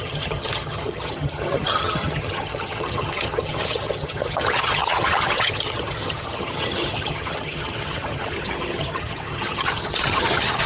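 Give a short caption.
A small forest brook trickling over stones, a steady wash of water sound. A few short, sharp clicks and knocks break in now and then.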